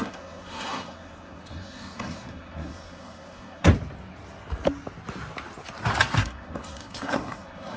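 Scattered knocks and clatter from a glass-fronted reptile enclosure being handled: glass doors and wooden branches bumped and shifted. The sharpest knock comes about four seconds in and a small cluster follows near the end, over a low steady hum.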